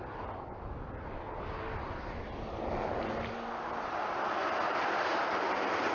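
Porsche Macan GTS with its 2.9-litre twin-turbo V6 driving closer, its engine and tyre noise growing steadily louder, loudest near the end.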